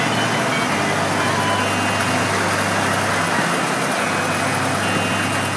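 City street traffic at an intersection: engines running and vehicles, including a bus and delivery vans, passing close by, with a steady low engine hum underneath.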